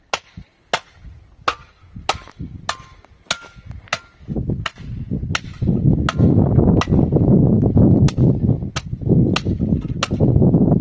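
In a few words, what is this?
impacts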